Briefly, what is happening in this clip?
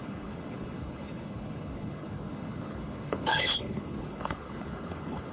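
Scattered clinks and knocks of objects being handled.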